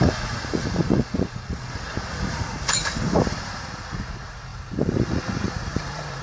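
UAZ off-roader's engine running steadily at a distance as it pushes through deep snow, with irregular low thumps on the microphone and one sharp click about three seconds in.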